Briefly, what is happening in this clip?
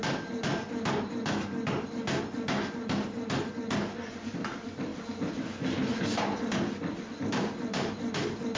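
Power forging hammer pounding a red-hot steel block into a 9-inch-square, 3-inch-thick plate.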